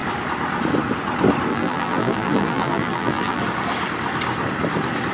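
Steady wind rumble on the microphone.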